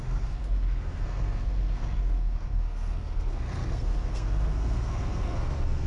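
Truck's diesel engine running at low speed, heard from inside the cab as a steady, deep rumble.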